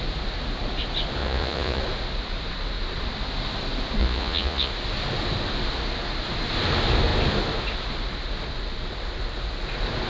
科蹄澳, Nangan Township - Sound of the waves
Birdsong, Sound of the waves